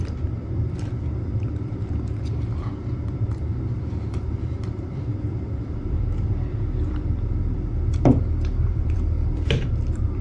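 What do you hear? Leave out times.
A man eating a burger: chewing.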